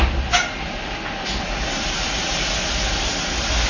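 Steady hiss of cooling fans from a freshly powered-up desktop PC and its power inverter, with a low rumble underneath; a brighter, higher hiss joins just before halfway and stays. A single short click about half a second in.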